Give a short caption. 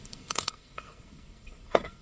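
A series of sharp, irregular clicks and light knocks, about a dozen, spaced unevenly.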